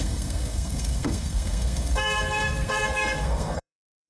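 Car horn honking twice, each honk a little over half a second, over a low vehicle rumble. There is one sharp knock a little over a second in, and all sound stops abruptly just before the end.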